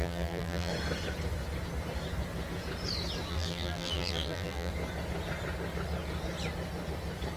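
Low, steady rumble of a passenger express train running past behind trees. Birds chirp briefly a few times in the middle and near the end.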